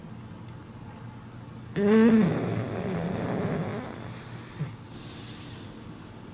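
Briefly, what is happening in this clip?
A sleeping pug snoring.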